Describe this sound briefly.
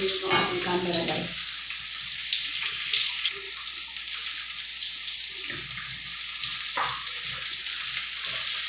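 Garlic and onions sizzling as they are sautéed in a wok over a gas burner, with a metal ladle scraping and clinking against the pan now and then.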